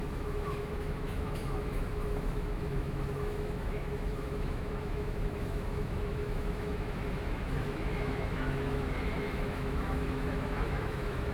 Formosa Boulevard Station, Kaohsiung City - Walking in the station
Walking in the station
Xinxing District, Kaohsiung City, Taiwan